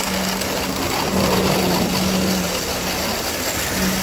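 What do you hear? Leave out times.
Vintage Bachmann HO-scale PCC trolley models running on the track: a small electric motor hums, its pitch rising and falling as the speed changes, over the rattle of gears and wheels on the rails.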